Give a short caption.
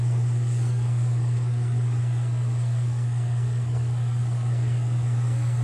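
An electric fan running with a steady low hum.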